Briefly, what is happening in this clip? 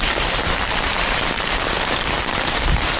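Heavy rain falling on an umbrella held overhead: a dense steady hiss of rain with many separate drops striking, swelling a little now and then.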